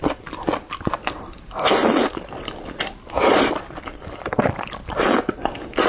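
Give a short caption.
Close-miked eating of wide, flat noodles in chili sauce: wet chewing and mouth clicks throughout, with about eight louder slurping mouthfuls spread through.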